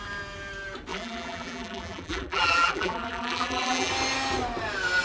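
Robosapien V2 toy robot's geared electric motors whining as it moves its arms and body to lower itself onto its back. The whine comes in several runs, stopping and restarting about a second in and again around two and a half seconds, and one long run rises slowly in pitch before a short drop near the end.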